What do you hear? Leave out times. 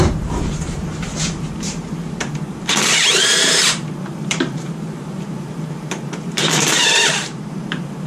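Cordless power driver spinning out oil pan bolts on a 4.0 inline-six engine.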